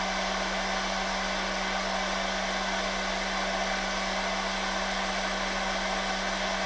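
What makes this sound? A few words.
heat gun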